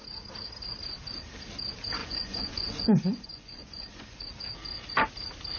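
Crickets chirping with a steady pulsing high chirp. A short voice sound comes about three seconds in, and two sharp clicks near the end.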